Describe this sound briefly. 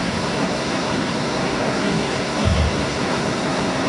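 Vax Commercial VCU-03C upright vacuum cleaner running steadily, an even hiss with a faint steady hum.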